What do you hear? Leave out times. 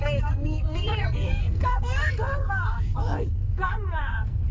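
People talking over the steady low rumble of a microbus driving on a dirt road, heard from inside the cab.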